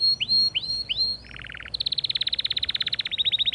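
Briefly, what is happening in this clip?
White male canary singing: long phrases of fast trills and rapid repeated notes, with a few short pauses between phrases.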